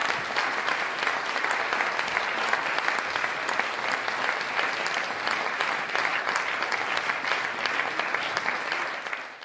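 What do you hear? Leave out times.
Audience applause in a hall.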